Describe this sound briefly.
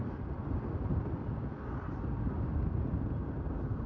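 Motorcycle ride heard from the saddle: steady wind rumble on the microphone mixed with the bike's engine and road noise.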